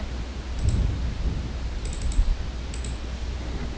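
Computer mouse clicking several times, faint and short, some clicks in quick pairs like double-clicks, over a steady low hum.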